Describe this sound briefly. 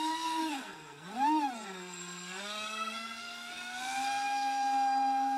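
Electric motor spinning the air propeller of a homemade RC airboat, a high whine.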